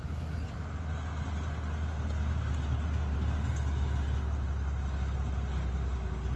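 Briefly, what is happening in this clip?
Tractor-mounted snowplow approaching: its engine runs with a low rumble that grows steadily louder as it nears.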